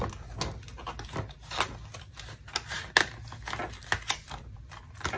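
Paper banknotes and a plastic binder cash envelope rustling and crinkling as bills are slid into the pocket, with scattered soft ticks and clicks.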